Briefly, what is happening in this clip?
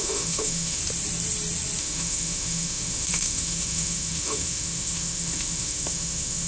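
Mutton pieces sizzling in hot oil in a wok, with a metal spatula scraping and clacking against the pan a few times.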